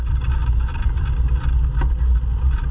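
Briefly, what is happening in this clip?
Wind buffeting the microphone of a camera on a moving bicycle, a steady low rumble with tyre noise on concrete and frequent small rattles from the bike.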